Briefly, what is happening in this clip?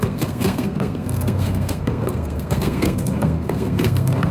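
Scissors cutting open a cardboard box: irregular short snips and scrapes as the blades work through the cardboard and tape.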